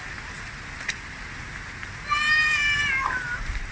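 A single drawn-out, meow-like animal call, about a second long, starting about two seconds in; it holds its pitch and then drops away at the end.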